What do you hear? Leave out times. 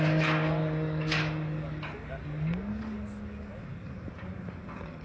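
Distant hill-climb race car engine.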